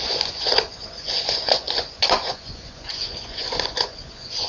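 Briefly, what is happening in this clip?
Hairbrush bristles raked through tightly coiled natural hair in repeated strokes.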